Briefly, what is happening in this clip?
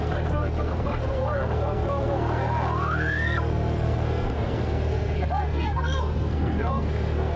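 A small outboard motor drives an inflatable boat at speed with a steady drone.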